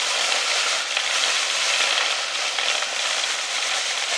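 Rotary brush of a 7¼-inch gauge rail-cleaning trolley sweeping dirt and grit off the track as it runs along, a steady scouring noise.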